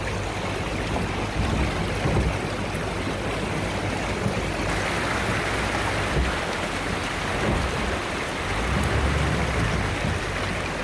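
Off-road SUV driving slowly through a shallow rocky stream: water rushing and splashing around the front tyre over the low, steady rumble of the engine, with a few thumps as the wheels go over rocks.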